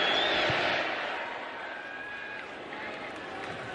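Stadium crowd noise in a college football broadcast: a broad crowd hum, loudest at first and dying down over the next couple of seconds.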